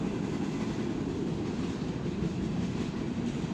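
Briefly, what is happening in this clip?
A long freight train of empty open-top gondola cars rolling past: a steady loud rumble of steel wheels on the rails, with light clickety-clack wheel clatter.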